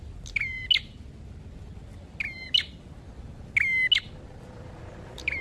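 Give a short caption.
Red-headed prenjak calling in its fighting mood.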